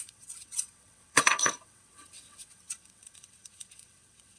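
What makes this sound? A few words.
scissors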